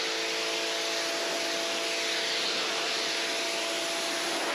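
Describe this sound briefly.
Pressure washer spraying water from its wand onto wooden stall walls: a steady hiss from the jet over a steady hum.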